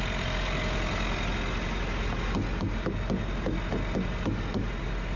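Semi-truck diesel engine idling with a steady low hum, with a few short taps about halfway through.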